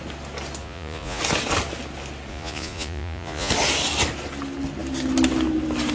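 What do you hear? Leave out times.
Brown kraft-paper wrapping rustling and crinkling in irregular bursts as it is handled, its blue tape pulled off and the paper lifted away.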